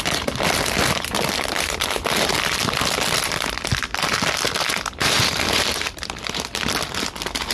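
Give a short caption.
Clear plastic bag of Lego pieces crinkling as it is handled, with small clicks and rattles of the plastic bricks inside.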